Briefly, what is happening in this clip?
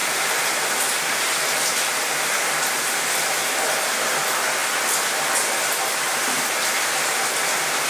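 Steady rain shower falling on a cruise ship's mostly metal balcony, the drops rattling on the metal with scattered sharper ticks.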